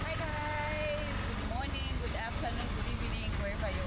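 Auto-rickshaw (tuk-tuk) engine running as it drives, heard from inside the passenger cabin as a steady low drone, under a woman talking.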